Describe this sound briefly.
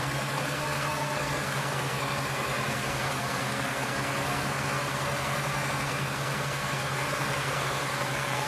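UAZ-469 off-road vehicle's engine, first held at steady revs.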